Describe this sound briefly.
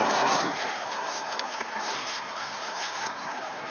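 Gritty scraping of a steel trowel and carving tool working wet concrete on a wall.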